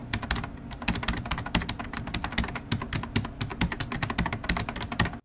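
Rapid typing on a computer keyboard: a quick, irregular run of key clicks that stops suddenly near the end.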